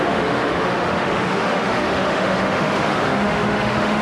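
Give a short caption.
Steady vehicle engine and road noise.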